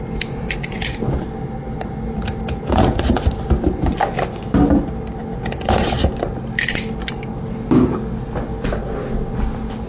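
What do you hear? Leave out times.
Hands handling a trading-card box: a cardboard sleeve, a metal tin and a card box inside it being slid, opened, lifted and set down, giving irregular taps, clicks and short scrapes.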